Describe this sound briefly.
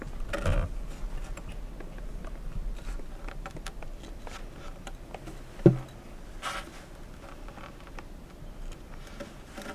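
Metal dividers and small tools handled against wood: a run of short clicks and knocks.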